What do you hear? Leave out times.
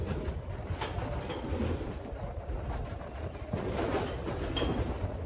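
Roller-coaster bobsled car rolling along its tubular steel track, with a steady low rumble and rattling.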